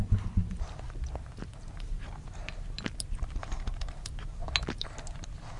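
Close-miked eating of affogato: scattered soft clicks and mouth sounds as a wooden spoon scoops coffee-soaked vanilla ice cream from a glass bowl and she eats it.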